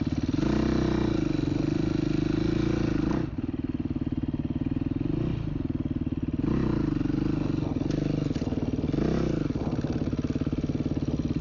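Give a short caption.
Dirt bike engine being ridden hard.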